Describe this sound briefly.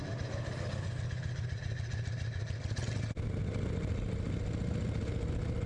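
Harley-Davidson Shovelhead V-twin engine running steadily under way.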